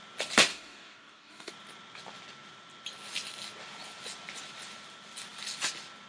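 Plastic bubble-wrap packaging crinkling and crackling as it is handled and pulled off a boxed gift set, in irregular sharp crackles, the loudest about half a second in.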